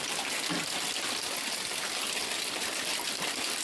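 Steady hiss with one short knock about a second in, from an ice axe striking the ice of a frozen waterfall during a climb.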